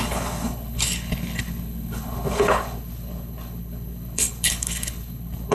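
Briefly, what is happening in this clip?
Scattered light clicks and ticks from handling a Prusa MK3S+ 3D printer: its control knob is pressed and filament is pushed by hand into the extruder.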